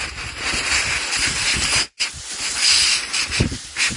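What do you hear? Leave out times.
Compressed-air blow gun blowing out a carburettor float bowl.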